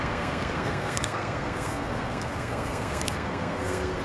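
Steady outdoor ambience: an even low rumble and hiss with no distinct event, broken only by a couple of faint high ticks.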